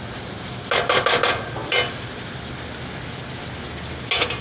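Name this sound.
spoon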